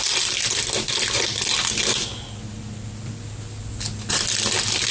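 Crinkling and rustling of a clear plastic parts bag being handled, in quick irregular crackles. It stops for about two seconds in the middle, then starts again.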